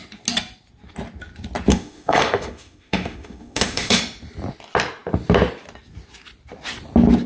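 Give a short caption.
Irregular metal clicks, snaps and scrapes as spot-welded nickel connector strips are pried and torn off the 18650 cells of a DeWalt Flexvolt battery pack with pliers and a thin metal tool, against the plastic cell holder.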